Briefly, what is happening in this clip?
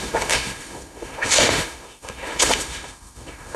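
Cold noodles being slurped off chopsticks.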